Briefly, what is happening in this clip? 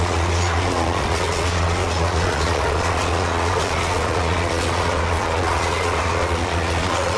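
Mine-train roller coaster running along its track, heard from on board: a steady low rumble with the clatter of the wheels.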